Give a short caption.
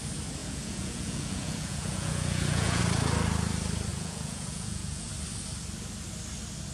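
Drone of a passing engine.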